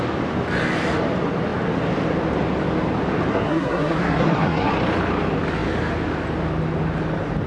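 Street traffic: vehicle engines running close by, a steady low hum over a wash of traffic noise, with a brief hiss about a second in.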